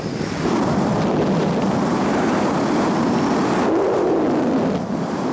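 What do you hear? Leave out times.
Wind buffeting a microphone.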